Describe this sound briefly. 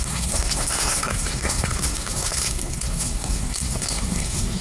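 Wet mud squelching and shallow water splashing as hands dig through a swampy mud bed and feet tread in it. The squelches and splashes come irregularly throughout.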